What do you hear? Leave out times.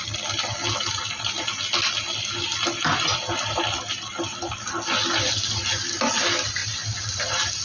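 Marinated chicken in a curd-and-cream gravy sizzling in a frying pan while a spoon stirs it, with occasional sharp knocks of the spoon against the pan.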